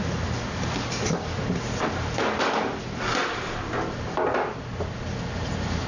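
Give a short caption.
Knocks and clatter of bakery work, several separate strikes and brief scrapes, over a steady low hum of kitchen equipment.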